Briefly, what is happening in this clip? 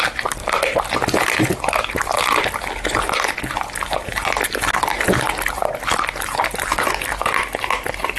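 A dog chewing raw meat fed by hand, with quick wet smacks of its lips and jaws over and over.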